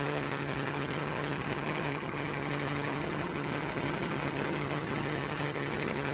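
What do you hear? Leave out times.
Ford F-12000 truck's diesel engine idling steadily.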